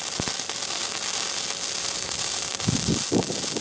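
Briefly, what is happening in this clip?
Wire-feed welding arc crackling and sizzling steadily as a bead is run on a steel base plate.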